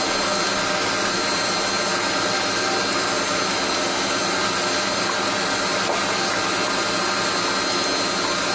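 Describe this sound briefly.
Kenwood Chef XL stand mixer running steadily, its wire whisk beating eggs and sugar in the steel bowl: an even motor whine and whisking noise.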